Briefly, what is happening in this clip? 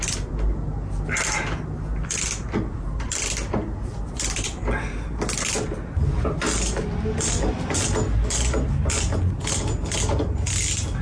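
Hand ratchet clicking in a long run of short, irregular strokes as bolts at a motorcycle's handlebar risers are worked.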